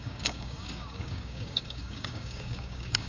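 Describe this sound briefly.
A harnessed horse team standing hitched, with a few short sharp clicks from the horses and their gear over a steady low rumble, and faint distant voices.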